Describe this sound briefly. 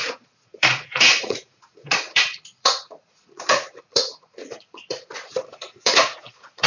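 Plastic wrapping being torn and crinkled off a sealed Upper Deck The Cup hockey card box, with the box handled and slid out of its outer sleeve.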